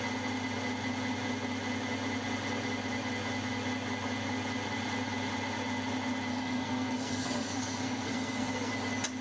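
Milling machine running steadily while a 60-degree dovetail cutter cuts the bedway edge of a model lathe bed. Near the end the cutter runs off the end of the part, with a brief high sweep and one sharp click.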